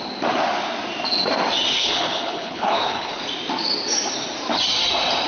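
Padel rally: a ball struck by solid paddles and bouncing off the court and walls, five sharp hits about a second apart that echo under the roof, with short high squeaks between them.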